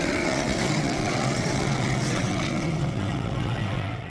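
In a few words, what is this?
race car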